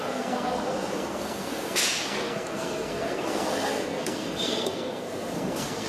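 Background noise of a large indoor hall with indistinct voices, a short hiss about two seconds in, and a few sharp clicks with a brief high ping near the end.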